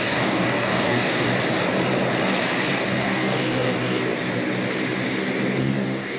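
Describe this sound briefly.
Airliner engines running on the ground.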